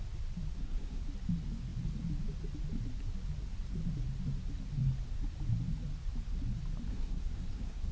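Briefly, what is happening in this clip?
Low, irregular underwater rumble heard through a submerged camera on a canal bed, with no high sounds.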